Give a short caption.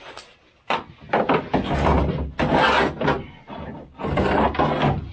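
Irregular clunks, knocks and scraping as the hood of a 1969 Ski-Doo Olympic snowmobile is lifted off the body and carried away.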